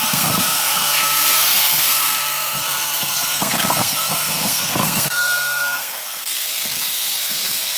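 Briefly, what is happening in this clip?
Electric hand planer cutting across a wooden tabletop, its motor whine wavering up and down in pitch as it bites.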